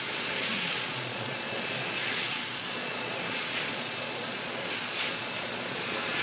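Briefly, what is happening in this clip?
Vacuum cleaner running steadily with its hose nozzle drawn over a cat's fur, the hiss of the suction swelling briefly now and then as the nozzle moves.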